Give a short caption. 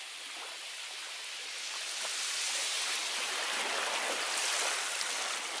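Ocean surf breaking and washing up a beach: a steady rush of water that swells and eases in slow surges.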